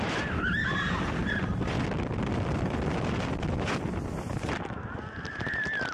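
Wind rushing over the microphone as a Mack water coaster boat runs down a drop and skims through the splash channel, sending up spray. Riders scream briefly about half a second in and again near the end.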